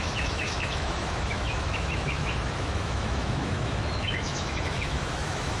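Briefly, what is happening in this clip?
Outdoor ambience of songbirds chirping over a steady low background noise.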